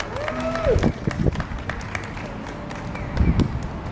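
Scattered hand clapping from a small audience, as separate claps rather than a dense roar, with a person's voice briefly in the first second.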